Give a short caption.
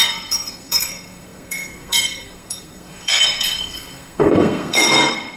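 A metal fork clinking and scraping against a ceramic bowl in a run of sharp taps as filling is pushed out of it.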